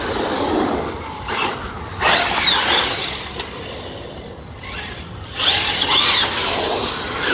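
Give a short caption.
Electric-converted Agama A8T 1/8-scale truggy, running on a 2650 kV brushless motor and 120 A ESC, driving on asphalt. The motor whines in about four bursts, its pitch rising and falling as the truggy speeds up and slows down.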